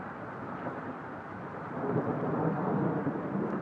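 Steady hiss of heavy rain falling on floodwater, with a louder low rumble rising about two seconds in.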